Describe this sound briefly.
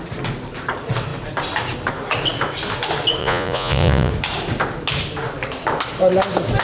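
Table tennis rally: the ball clicking off the paddles and bouncing on the table in quick succession, with more ball clicks from neighbouring tables echoing in a large sports hall.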